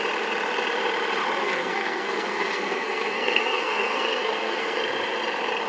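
Motors of radio-controlled model boats running steadily, an even mechanical hum with no change in speed.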